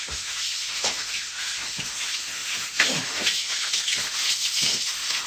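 Thin streams of spring water running from the spouts of a stone fountain and splashing into the basin below, a steady trickling splash.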